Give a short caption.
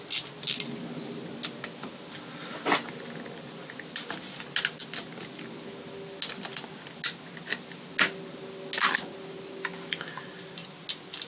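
Irregular sharp metallic clicks and taps of a hand socket driver working the 8mm casing screws on a Honda C90 engine's clutch cover, cracking them loose one by one; the clicks come singly or in quick little runs with pauses between.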